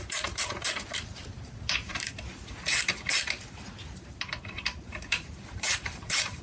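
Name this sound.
ratchet wrench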